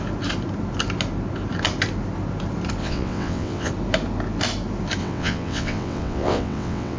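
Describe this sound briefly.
Irregular small metal clicks and taps as a metal M.2 heatsink cover is set onto a motherboard and screwed down with a screwdriver.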